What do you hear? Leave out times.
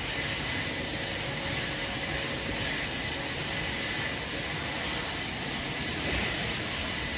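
Steady jet-engine noise on an aircraft carrier's flight deck with a thin high whine.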